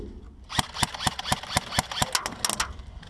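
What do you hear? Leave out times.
Airsoft gunfire: a quick, irregular string of sharp snaps and cracks.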